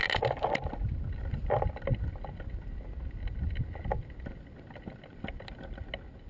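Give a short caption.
Molten pahoehoe lava toe pushing over cooled crust, its glassy skin crackling with scattered small ticks over a low rumble.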